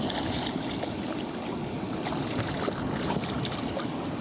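A hooked smallmouth bass splashing at the surface beside a boat, with scattered small splashes and ticks over steady wind noise on the microphone.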